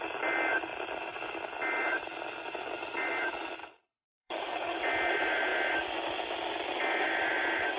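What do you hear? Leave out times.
Weather alert radio on NOAA Weather Radio: short bursts of data tones over static.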